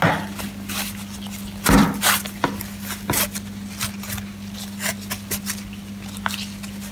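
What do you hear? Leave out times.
Hands handling a plastic embroidery hoop and mesh canvas while stitching with satin ribbon: scattered light rustles and taps.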